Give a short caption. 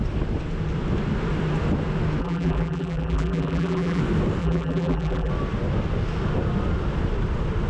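Steady wind rushing over an action camera's microphone while riding a bicycle along an asphalt road, a dense low rumble that runs on without letting up.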